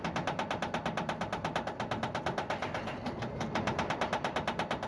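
Goliath roller coaster's chain lift hauling the train up the lift hill: a rapid, even clacking of the anti-rollback ratchet over the rattling chain.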